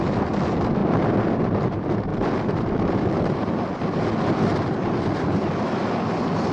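Wind buffeting the camera's microphone: a loud, steady rush of noise, heaviest in the low end.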